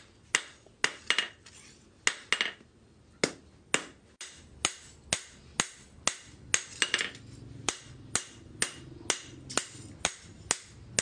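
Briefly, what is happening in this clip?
Hand hammer forging a hot leaf-spring steel knife blade on a steel post anvil.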